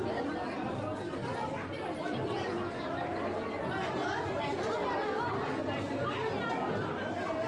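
Chatter of many people talking at once in a crowded room, the voices overlapping so that no single speaker stands out.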